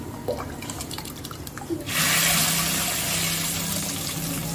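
Shallots frying in oil in a clay pot, stirred with a wooden spatula in faint scattered ticks. About one and a half seconds in, liquid is poured from a steel bowl into the hot pot: a sudden, loud, steady pouring splash that goes on for nearly three seconds.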